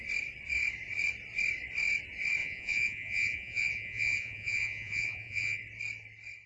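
A cricket chirping in a steady rhythm, about two and a half chirps a second, stopping abruptly near the end.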